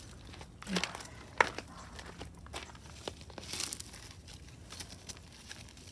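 Light rustling and crinkling with scattered soft clicks and taps, the loudest click about one and a half seconds in.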